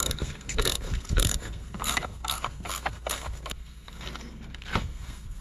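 Hand socket ratchet wrench clicking on the bolts of a snowmobile ski, in short runs of clicks as the handle is swung back and forth, with a brief pause about three and a half seconds in.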